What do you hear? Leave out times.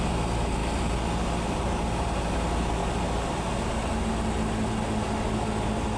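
Cessna 172's piston engine and propeller droning steadily, heard from inside the cabin on final approach.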